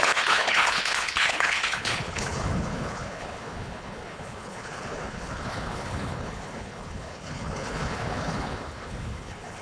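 Hands clapping for about two and a half seconds, then sea waves washing steadily, with wind on the microphone.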